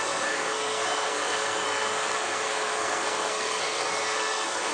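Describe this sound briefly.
Table-mounted router running at full speed, its cove bit cutting into the edge of a walnut board as the piece is fed around, with a shop vacuum running alongside.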